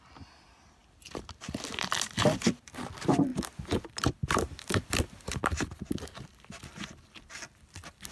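Glitter slime with fruit decals being squeezed and kneaded by hand, making a run of wet clicks and pops. The sounds are loudest from about one and a half to five and a half seconds in, then grow softer.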